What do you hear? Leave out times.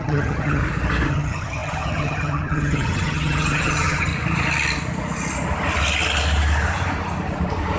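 Road traffic, motorcycles and cars.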